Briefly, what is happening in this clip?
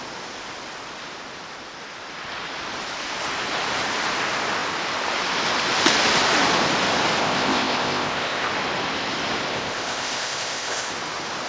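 Surf breaking on the beach, swelling and fading.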